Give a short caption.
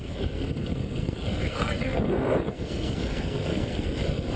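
Steady wind rumble on the microphone of a camera moving fast down a groomed ski run, mixed with the hiss of sliding over packed snow.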